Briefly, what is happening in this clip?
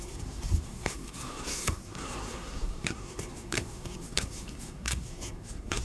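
Stack of 2018 Topps Heritage baseball cards being handled: cards sorted through by hand, slid apart and set down on the table, making many small clicks and rustles over a faint steady hum.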